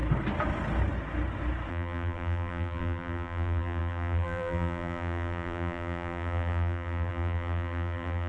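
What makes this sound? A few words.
backhoe engine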